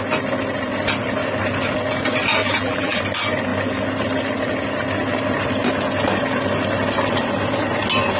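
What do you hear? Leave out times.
Chicken in sauce simmering in a stainless steel pot, a steady bubbling, with about a dozen sharp clicks and knocks of the glass lid and a wooden spatula against the pot.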